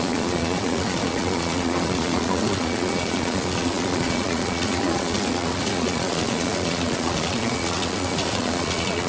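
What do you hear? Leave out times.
Ryobi 1050 sheetfed offset printing press running, its inked rollers turning. A steady mechanical clatter with fast, regular clicking throughout.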